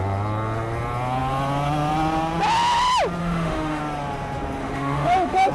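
Racing go-kart engine pulling away under gentle throttle, its pitch climbing steadily for about three seconds, then dropping sharply and running on at a steadier note. Voices join in near the end.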